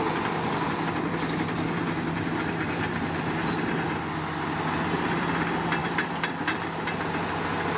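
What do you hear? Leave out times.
Diesel engine of heavy earthmoving machinery running steadily at work, its pitch wavering up and down a little, with stretches of rapid clattering.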